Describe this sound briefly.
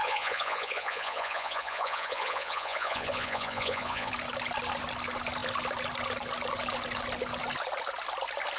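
Water trickling down a small aquaterrarium's wall of moss-covered stone tiles: a quiet, steady trickle with many small drips and splashes.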